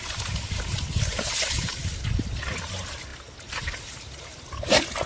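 Wet mud and shallow water being worked by hand and boot: squelching, sloshing and trickling, with one louder sudden squelch about four and a half seconds in.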